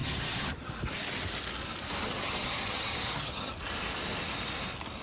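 A person blowing on a hand-held ivory-billed woodcreeper's body feathers in four long puffs of about a second each, the second the loudest. He is parting the feathers to look at the skin for fat deposits, pin feathers of molt and a brood patch.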